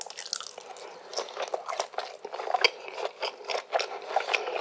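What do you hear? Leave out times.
Close-miked chewing of a mouthful of spicy Korean ramen noodles and cheesy grilled chicken: a dense, continuous run of small wet mouth clicks.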